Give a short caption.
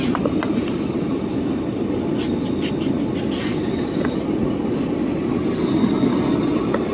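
A steady low rushing noise with faint high steady tones above it, broken by about five sharp clicks and taps of cooking utensils on cookware.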